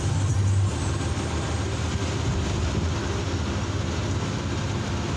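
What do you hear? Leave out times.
Ashok Leyland diesel bus running at speed, heard from inside the cabin: a steady low engine rumble mixed with road and body noise.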